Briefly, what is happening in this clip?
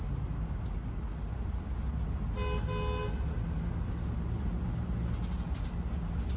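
Steady low rumble of traffic and tyres in a road tunnel.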